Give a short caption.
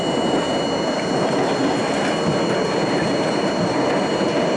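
R42 subway car running on elevated steel track, heard from inside the car.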